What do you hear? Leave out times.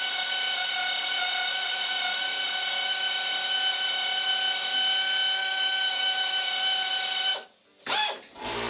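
A power tool's motor running in long steady stretches, its whine dipping in pitch as it starts and takes load.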